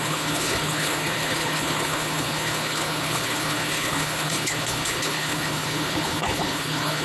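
Countertop blender motor running steadily on a low stir setting, a continuous hum. A few short clicks about four and a half seconds in and a single knock near the end.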